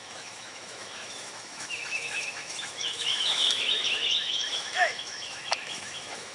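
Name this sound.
bird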